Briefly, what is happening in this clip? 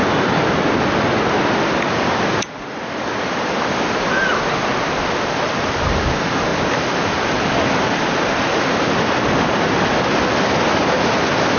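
Steady wash of low surf on a wide sandy beach.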